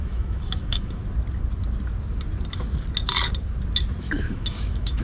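Soda being sipped through a metal straw from a glass bottle: a few short slurps and mouth clicks over a steady low background rumble.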